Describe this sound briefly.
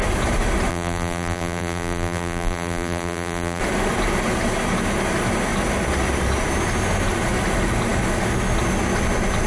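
Car engine and tyre noise heard from inside the cabin.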